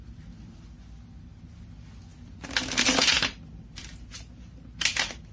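A deck of tarot cards being shuffled: a loud papery riffle of just under a second about two and a half seconds in, then a shorter burst of card noise near the end.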